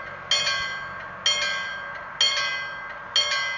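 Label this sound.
crossing bell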